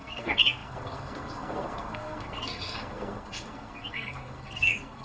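European bee-eaters giving short, bright calls, about five times, a second or so apart, over a faint steady low hum.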